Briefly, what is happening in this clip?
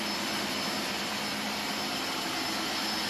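Twin Mitsubishi S6U marine diesel engines running steadily on a test run after maintenance, filling the engine room with dense, loud mechanical noise.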